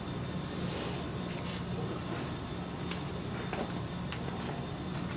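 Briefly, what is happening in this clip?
Gas burner of an Ooni pizza oven running with its flame lit, giving a steady even hiss, with a few faint ticks.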